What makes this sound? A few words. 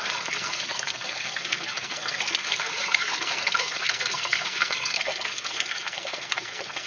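water trickle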